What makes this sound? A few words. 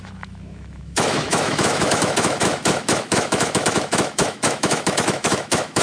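rifle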